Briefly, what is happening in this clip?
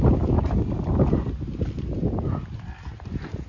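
Birds calling in a rural farmyard.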